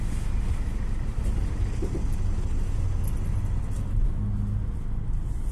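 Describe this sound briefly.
GAZ-A68R52 GAZelle City minibus on the move, heard from inside: a steady low rumble of engine and road noise.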